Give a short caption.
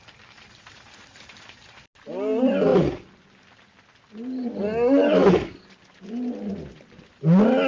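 Male lion roaring: a few low, drawn-out roars.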